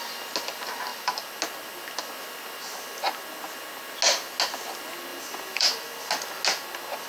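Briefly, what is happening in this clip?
Plastic packaging ties on a costume machete's backing card being cut with scissors and pried with a screwdriver: a run of sharp clicks and snaps, about seven loud ones spread through.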